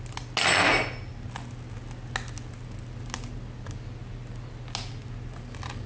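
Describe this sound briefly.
Cracked touchscreen glass of an iPad 4 being pried and lifted off its frame with a metal pick: scattered scrapes, crackles and clicks of glass, adhesive and tool.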